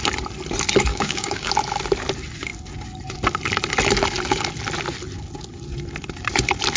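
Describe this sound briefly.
Dry yellow dirt chunks snapping and crumbling in the hands, crumbs and dust dropping into a bucket of water.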